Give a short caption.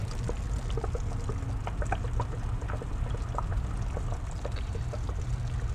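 Water pouring and trickling steadily into a small pond, with many small drips and plops, over a low steady hum.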